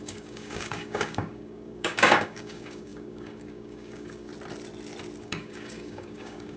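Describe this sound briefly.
Kitchen knife and utensils clinking and knocking against the counter and a metal pan a few times while a toasted grilled cheese sandwich is cut and pulled apart.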